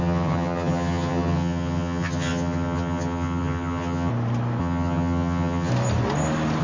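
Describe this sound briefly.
Hyundai Genesis Coupe 2.0's turbocharged four-cylinder engine running hard on a winding climb.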